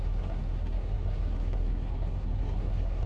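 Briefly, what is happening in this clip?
Rain falling on a car's roof and windshield, heard from inside the cabin, over the low rumble of the car driving slowly on a dirt road.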